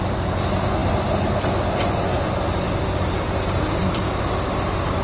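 A steady low machine hum, with a few faint light clicks.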